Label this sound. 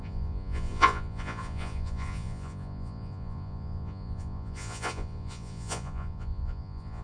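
circular saw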